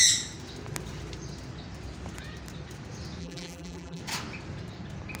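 Aviary birds: one loud, short, high chirp that falls in pitch right at the start, then faint low cooing from the doves with a few small clicks and a brief rustle about four seconds in.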